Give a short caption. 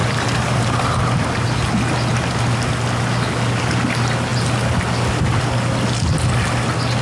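Small waves lapping on the water with light wind, a steady wash of noise over a constant low hum.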